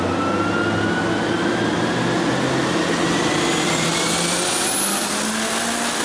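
A car accelerating steadily, the engine note and a whine above it climbing in pitch over several seconds, with a faint high whistle rising with them.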